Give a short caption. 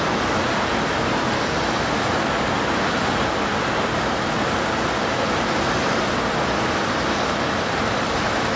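Komatsu PC50 mini excavator running steadily while digging, its diesel engine and hydraulics working without pause.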